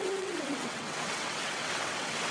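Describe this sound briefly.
Wind buffeting the microphone and water rushing past the hull of a moving river tour boat, over a steady low engine hum.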